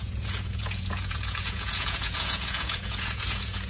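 Thin plastic wrapper crinkling as it is peeled off a rolled pie crust, over a steady low hum.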